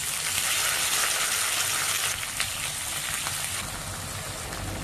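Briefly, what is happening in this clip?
Food frying in hot oil in a wok: ginger garlic paste.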